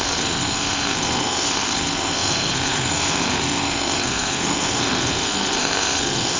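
A steady high-pitched tone that holds unchanged, over a faint low electrical hum.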